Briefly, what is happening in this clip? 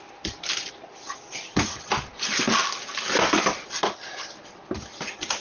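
Handling noise from a plastic bag and cardboard box.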